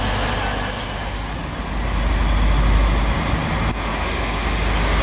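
Diesel train running: a steady low rumble that eases off about half a second in and builds again a second later.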